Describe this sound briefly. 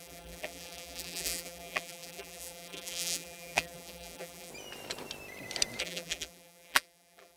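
Steel parts of a dynamic cone penetrometer clinking and scraping as the drive rod is worked loose and lifted from the soil by hand.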